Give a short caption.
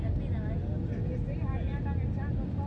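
Airliner cabin noise while descending: a loud, steady low rumble of jet engines and airflow with a faint steady hum running through it. People talk in the background.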